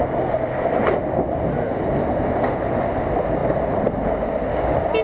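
Lada Niva driving through shallow icy river water: its engine running under a steady rush of splashing water.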